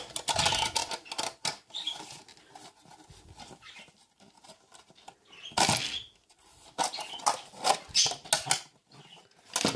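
Handling clatter of an AKAI car radio and its thin metal mounting strips: scattered clinks, clicks and knocks of metal and plastic on a wooden table. The loudest knock comes about five and a half seconds in, with a quieter stretch before it.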